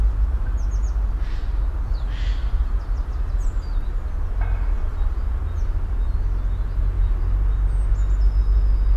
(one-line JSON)
{"title": "Martha-Stein-Weg, Bad Berka, Deutschland - Early Spring in Germany", "date": "2021-02-20 14:00:00", "description": "Binaural recording of a feint sign of early Spring 2021 in a Park in Germany. Best spatial imaging with headphones.\nRecording technology: BEN- Binaural Encoding Node built with LOM MikroUsi Pro (XLR version) and Zoom F4.", "latitude": "50.90", "longitude": "11.29", "altitude": "276", "timezone": "Europe/Berlin"}